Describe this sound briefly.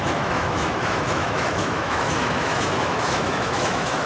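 Freight train of container and tank-container wagons rolling past.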